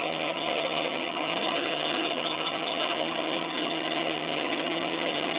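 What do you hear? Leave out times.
Bench drill press motor running steadily while its bit drills a hole through a small carabiner.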